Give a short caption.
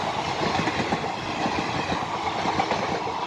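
ALCO diesel locomotive hauling a passenger express passes at speed.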